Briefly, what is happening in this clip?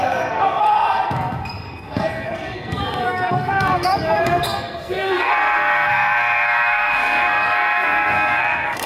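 A basketball bouncing on a gym floor amid players' and spectators' voices in a large hall.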